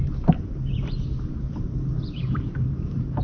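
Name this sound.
trolling motor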